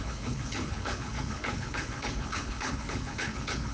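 Knife chopping on a cutting board: a quiet, steady run of short knocks, about three or four a second.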